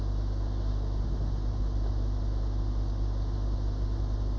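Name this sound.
hum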